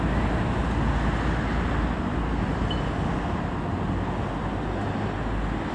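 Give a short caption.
Road traffic passing on a city street.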